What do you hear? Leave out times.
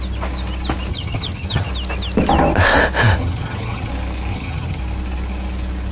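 Goats bleating.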